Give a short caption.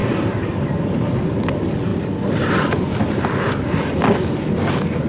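Hands crushing and scraping through a pile of dry crumbled concrete grit, crunching and grinding in irregular bursts.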